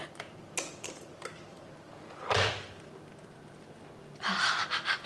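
An electric kettle being handled: a few light clicks and taps, then one sharp clack about two and a half seconds in. Near the end comes a rustling hiss.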